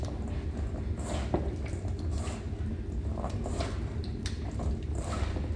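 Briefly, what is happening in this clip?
Hands tossing and squeezing a grated raw-vegetable salad in a stainless steel bowl: soft, wet squishing and rustling. A steady low hum runs underneath.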